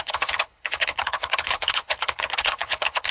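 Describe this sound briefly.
Rapid computer-keyboard typing.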